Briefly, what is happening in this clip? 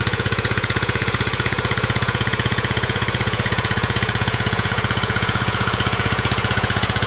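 Two-wheel power tiller's single-cylinder diesel engine running steadily under load, churning through deep mud.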